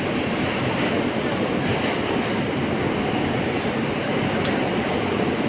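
Steady running noise inside an Alstom-equipped R160A subway car travelling at speed through a tunnel: a constant rumble of wheels on rail with no pauses.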